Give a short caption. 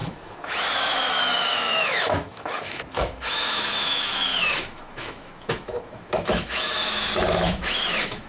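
Cordless drill driving screws through the door frame into the timber framing, in about five short runs, each whine dropping in pitch as the trigger is let go, with small clicks and taps between runs.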